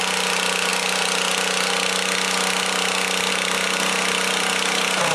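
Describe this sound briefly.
Garden pulling tractor engines running loud and steady.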